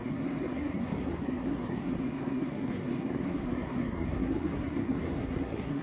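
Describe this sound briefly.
Gas-fired heat gun running with a steady fan-and-burner noise as it warms the PVC film of a stretch ceiling, with a few short sharp clicks over it.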